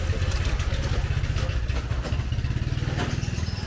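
Motor scooter engine running as the scooter passes close by in a narrow alley, a fast steady low pulsing that eases off near the end.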